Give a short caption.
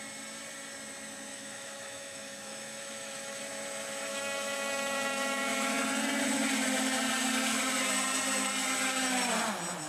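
Quadcopter's SunnySky brushless motors and propellers whining at a steady pitch as it comes in to land, growing louder as it nears.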